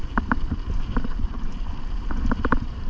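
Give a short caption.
Wind rushing over the microphone of a camera on a bicycle ride, with the bike rattling and knocking over bumps at irregular intervals.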